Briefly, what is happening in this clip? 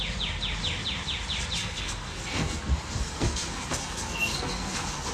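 A small bird singing a quick run of about ten rising notes, followed later by a couple of short high chirps. Under it is a steady low rumble.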